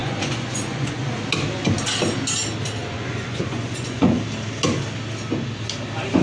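Meat cleavers chopping goat meat and bone on wooden chopping blocks: a sharp chop right at the start, then irregular chops every second or so, some in quick clusters.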